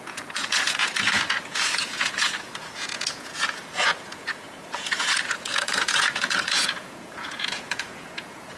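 Hard plastic parts clicking and scraping against each other as an aftermarket rear air-vent unit is pressed into a VW Passat B8 rear console trim panel and worked toward its T-clips. The clicks come in quick flurries and thin out to a few faint ticks near the end.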